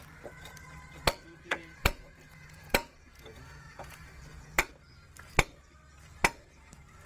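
Hammer blows on a precast concrete fence post and a steel rod: about eight sharp knocks roughly a second apart, each with a slight metallic ring.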